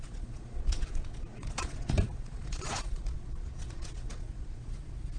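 Foil wrapper of an Upper Deck Goodwin Champions trading-card pack being torn open and crinkled, in a few short rips, the longest about two and a half seconds in.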